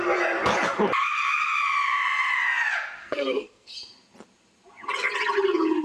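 A person screaming: one long, loud, high scream that slides slowly down in pitch and stops about two and a half seconds in. After short gaps, a gargling scream through a mouthful of liquid runs for about a second and a half near the end.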